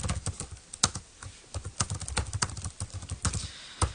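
Typing on a computer keyboard: a quick, irregular run of key clicks, several a second.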